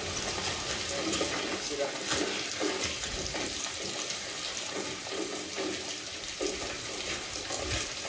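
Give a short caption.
War-film soundtrack played through a Klipsch Reference Premiere 5.2.4 home-theater system and picked up by a phone's microphone: a steady hiss of rain, with scattered low thumps and faint murmurs.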